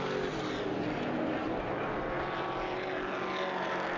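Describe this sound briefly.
Several stock-car racing trucks' engines running hard together around a short oval. Their pitch rises and falls as the trucks pass and go through the turns, with several engine notes overlapping.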